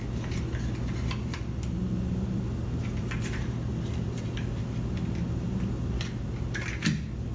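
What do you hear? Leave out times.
Plastic casing and internal parts of an infrared thermometer being handled and pried apart during disassembly.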